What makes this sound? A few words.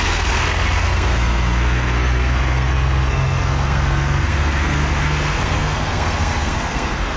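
vehicle engine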